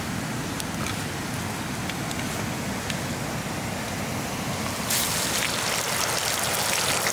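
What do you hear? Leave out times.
Open wood fire crackling, a steady hiss with occasional sharp clicks.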